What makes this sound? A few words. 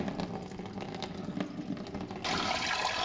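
draining coolant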